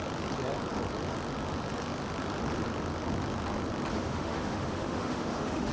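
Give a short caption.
Steady engine drone and road noise heard from inside a bus moving along a highway.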